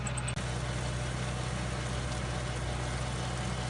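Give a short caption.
Tractor engine running steadily at an even pitch, with a deep, constant hum, while working a wing harrow.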